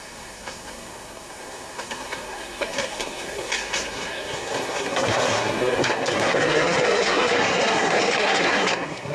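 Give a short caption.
A train running along the track, its wheels clicking over rail joints.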